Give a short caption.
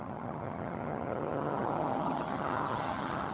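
Jet airliner engines on a landing approach: a steady rumble that swells and eases several times.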